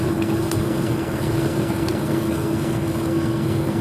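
Steady mechanical hum with an even hiss, with a single light click about three-quarters of a second in as kitchen scissors snip through grilled fish.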